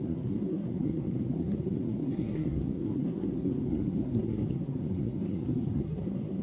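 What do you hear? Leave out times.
Steady cabin noise of a Boeing 737-700 in flight, heard from a window seat over the wing: a constant low rumble of the CFM56 engines and the airflow around the fuselage.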